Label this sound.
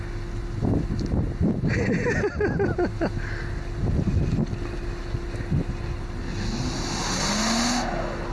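car engine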